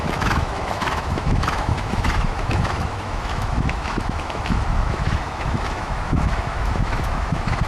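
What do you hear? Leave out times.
Hooves of a horse cantering on arena sand: a run of dull hoofbeats.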